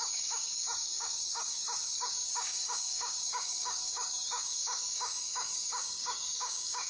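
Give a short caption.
Nature recording.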